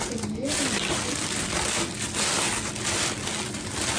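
Clear plastic packaging crinkling and rustling as it is handled around a wire steam rack, with several sharper crackles.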